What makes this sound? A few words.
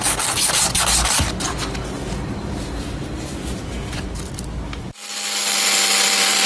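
sanding and polishing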